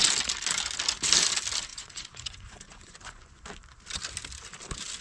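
Dry brushwood branches rustling and crackling as they are pulled from a heap. There is a dense burst of snapping twigs for the first two seconds, then it goes quieter and comes back about four seconds in.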